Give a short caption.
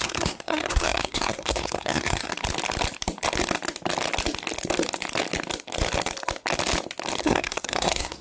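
Thin clear plastic 16.9 fl oz water bottle, capped, being squeezed and twisted in the hands: a loud, continuous crinkling and crackling of the crumpling plastic walls, with many sharp snaps and only brief pauses.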